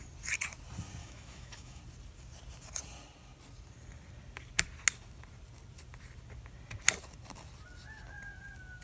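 Scissors snipping excess felt, a few separate sharp cuts spread over several seconds. Near the end a faint, drawn-out tone, falling slightly in pitch, sounds for about a second.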